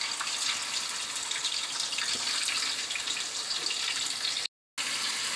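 Hot oil sizzling and crackling steadily around raw, thread-tied beef pasanday rolls as they are laid into it and begin to fry. The sound cuts out for a moment about four and a half seconds in.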